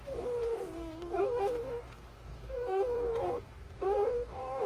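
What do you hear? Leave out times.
Newborn puppies whining while nursing: several drawn-out, wavering cries with short pauses between them.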